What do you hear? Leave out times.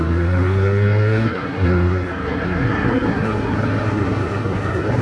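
Honda CG Titan's single-cylinder engine under way with a steady rush of road and wind noise.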